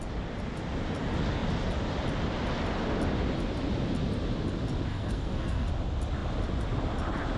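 Wind buffeting the microphone: a steady low rumble with a rushing hiss over it.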